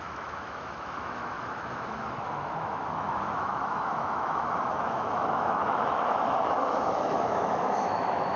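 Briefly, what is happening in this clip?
Road noise of a passing vehicle.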